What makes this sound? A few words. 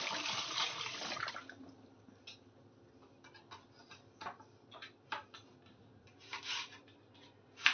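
water tap; knife chopping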